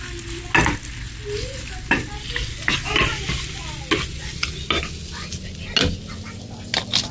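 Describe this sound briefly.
Shrimp frying in oil in a nonstick pan while a spatula stirs them, knocking and scraping against the pan.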